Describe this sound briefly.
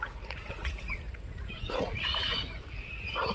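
Dog swimming, paddling through pond water with faint splashing.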